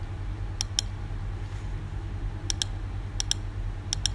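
Computer mouse button clicking in quick pairs, four times, over a steady low hum.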